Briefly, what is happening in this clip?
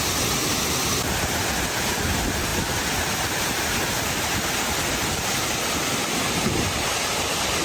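Waterfall spilling down a rock face: a steady, loud rush of falling water.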